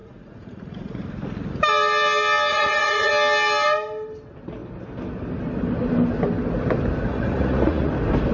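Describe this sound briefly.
Diesel locomotive air horn sounding two short blasts.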